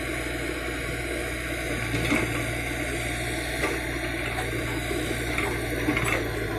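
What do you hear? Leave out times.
Case 770 EX backhoe loader's diesel engine running steadily with a deep hum while the backhoe arm swings and digs into soil, with a few short knocks from the bucket and arm.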